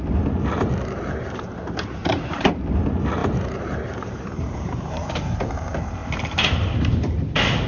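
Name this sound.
skateboard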